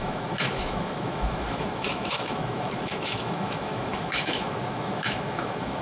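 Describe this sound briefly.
Metal kitchen tongs clicking and tapping now and then, a dozen or so light, irregular clicks, as fried potato slices are laid one by one into a glass terrine dish.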